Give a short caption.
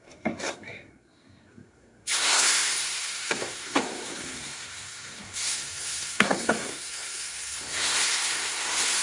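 Moong dal dosa batter sizzling on a hot, oiled cast-iron tawa.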